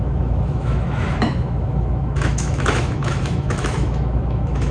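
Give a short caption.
A spatula scraping thick egg-yolk filling from a mixing bowl and pushing it into a plastic zip-top bag, with the bag crinkling.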